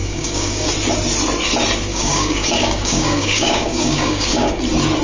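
Perforated steel spoon stirring a thick curry gravy and scraping the sides of a metal kadai, in repeated strokes about twice a second.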